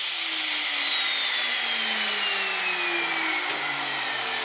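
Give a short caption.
Makita 3612 plunge router cutting a shallow slot in wood: a steady high whine.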